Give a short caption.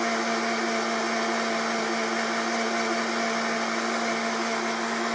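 Countertop blender with a glass jar running on its liquefy setting, blending protein powder and skim milk into a shake: a steady motor whine that holds one pitch throughout.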